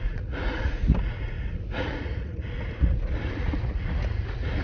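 A mountain biker breathing hard in puffs about once a second while riding, over a steady low rumble of tyres on a dirt trail and wind on the microphone.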